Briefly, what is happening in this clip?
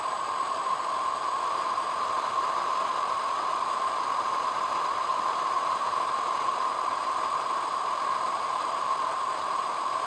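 Steady noise of a car driving at road speed, engine and tyre noise with a constant hiss, unchanging throughout.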